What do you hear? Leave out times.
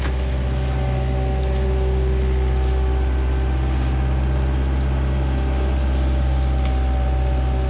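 Gehl compact wheel loader's diesel engine running steadily under load, with higher mechanical tones that shift in pitch now and then. Occasional clanks and knocks from the front-mounted feed-pushing blade and its frame as it scrapes feed along the concrete.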